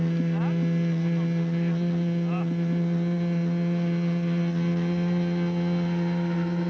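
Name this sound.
model airplane engine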